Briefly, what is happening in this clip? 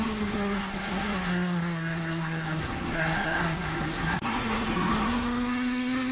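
Saloon race car's engine heard from inside the cockpit. Its note falls as the car brakes for a corner.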